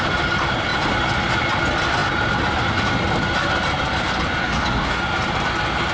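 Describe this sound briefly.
Open-air resort tram running along paved paths: the vehicle's steady drone with a high steady tone over it, plus scattered rattles and knocks.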